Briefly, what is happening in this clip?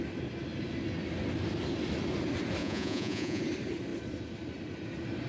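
A loaded mixed freight train's cars rolling past at close range: steady, loud rumble of steel wheels on the rails as boxcars, covered hoppers and centerbeam lumber flatcars go by.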